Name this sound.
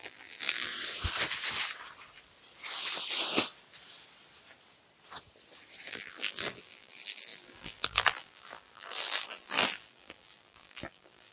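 leaves rustling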